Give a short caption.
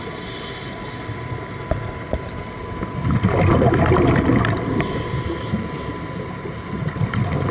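Scuba breathing heard underwater.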